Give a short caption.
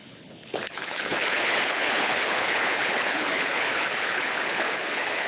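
A large audience applauding.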